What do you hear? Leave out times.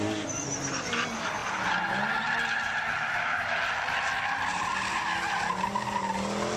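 A performance car's engine revving hard, its pitch climbing and falling, while the tyres squeal as the car slides on tarmac.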